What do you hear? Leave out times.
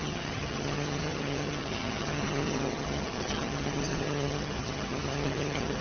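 Hot oil bubbling and sizzling in an electric batch fryer as sweet potato chips fry and are stirred.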